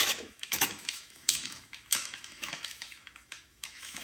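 Packaging rustling and crinkling as a wrapped chew stick is pulled out of a cardboard box: irregular light clicks and crackles, loudest in the first half second, then scattered.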